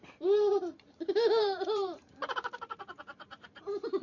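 A young boy laughing with a high-pitched voice: two drawn-out laughs, then a quick run of giggles, and another long laugh near the end.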